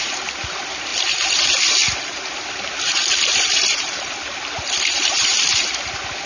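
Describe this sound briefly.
A 2-inch PVC hydraulic ram pump cycling.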